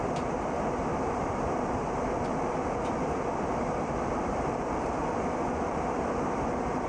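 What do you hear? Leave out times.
Steady airliner cabin noise in cruise flight: the even rush of the jet engines and the air over the fuselage, low and unchanging.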